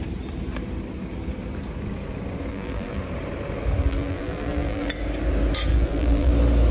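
A low rumble that swells in the second half, with a few light clinks of a spoon against picnic dishes.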